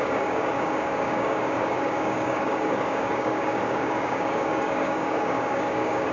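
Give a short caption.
Lucas model 41 horizontal boring mill running steadily with several steady whining tones, its boring bar cutting a pin bore through the steel quick attach.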